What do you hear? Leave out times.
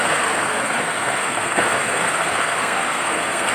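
Small forest-stream cascade splashing steadily over a rock ledge into a pool, with a steady high-pitched whine above the water.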